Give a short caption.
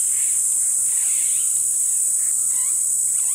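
Steady, high-pitched chorus of insects.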